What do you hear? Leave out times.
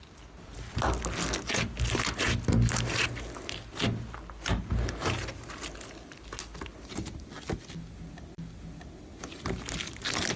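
Hands kneading, stretching and pressing a large lump of pink slime mixed with small foam beads: spells of sharp, wet crackling and popping, broken by a few short quiet pauses.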